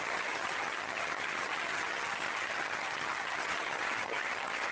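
A large audience applauding, dense and steady.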